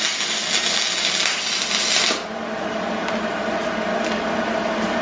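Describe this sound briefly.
Hobart Handler 140 MIG welder tacking half-inch rebar stake pieces held in a vise.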